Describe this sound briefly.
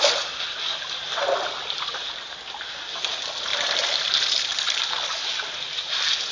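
African elephants drinking at a waterhole: water trickling and splashing as they draw it up and spray it from their trunks.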